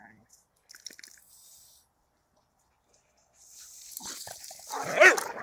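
Dogs play-fighting: a few faint short sounds at first, then scuffling and a loud bark about four and a half seconds in.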